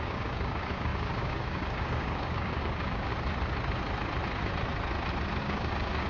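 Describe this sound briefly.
KamAZ concrete mixer truck's diesel engine running steadily as the truck creeps forward in slow traffic, mixed with the noise of the surrounding street traffic.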